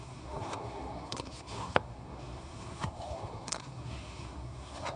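Paper trading cards being slid and flipped through in the hand: faint scrapes and soft clicks, with one sharper click about two seconds in.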